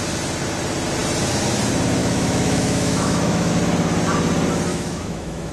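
A Tobu Spacia limited express car's sliding passenger door opening at the platform with a rush of air and a low steady hum. It is the same sound as Tobu's 8000 series commuter trains.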